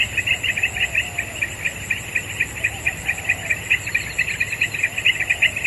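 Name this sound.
cricket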